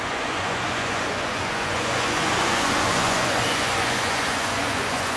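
Steady rushing outdoor noise that swells to its loudest in the middle and eases off again, with a faint low hum underneath.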